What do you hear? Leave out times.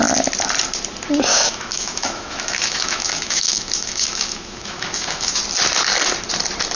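Foil wrapper of a baseball card pack crinkling and tearing as it is ripped open, with irregular sharp crackles throughout.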